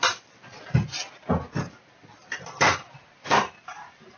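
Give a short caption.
A cardboard trading-card box being handled and opened by hand: an irregular run of short rustles, scrapes and taps.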